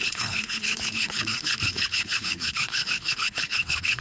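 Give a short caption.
Bow drill: a wooden spindle spun back and forth by a corded bow in a wooden hearth board, giving a squeaky rubbing on every stroke.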